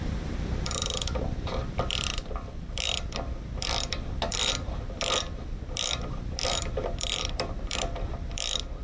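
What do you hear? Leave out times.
3/8-drive ratchet clicking on each back-stroke as it turns a 9/16 socket on a long extension, backing out a bench grinder's mounting bolt.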